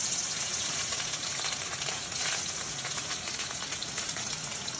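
Hilsa fish steaks frying in hot oil in a wok: a steady sizzle with scattered crackles.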